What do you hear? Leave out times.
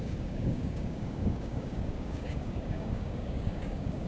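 Steady rumble of ocean surf, with wind buffeting the microphone.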